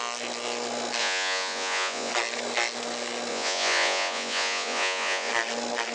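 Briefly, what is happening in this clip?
Forage chopper running steadily while shredding whole corn stalks, with a constant motor hum and a rushing spray of chopped material. Its pitch dips briefly a few times as stalks go through the blades.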